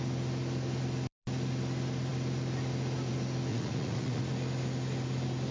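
Steady drone of a light aircraft's engine heard from inside the cabin in flight, an even low hum with overtones. It cuts out completely for a split second about one and a half seconds in.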